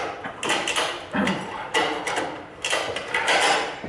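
Ratchet strap being cranked in a series of ratcheting strokes, about one every two-thirds of a second, as the strap is tightened to compress a front coil spring.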